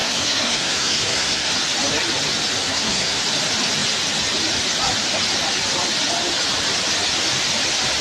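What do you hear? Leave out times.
Five Falls waterfall at Courtallam (Kutralam), a steady, unbroken rush of falling water.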